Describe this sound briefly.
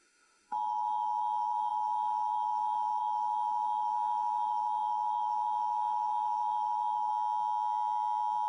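Emergency Alert System alert tones announcing a tornado warning.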